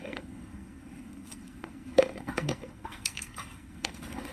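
Handling noise from tying a rolled bundle of taro leaves with straw rope on a plastic sheet: scattered clicks and soft rustles, the sharpest click a little over one and a half seconds in.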